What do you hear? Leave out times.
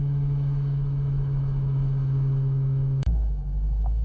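Supercharged BMW M3's V8 heard from inside the cabin.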